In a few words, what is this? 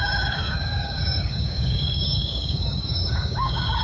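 rooster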